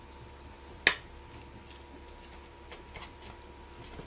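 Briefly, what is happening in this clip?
Kitchen knife cutting through a soft heated lavash shawarma wrap on a plate: faint soft cutting sounds.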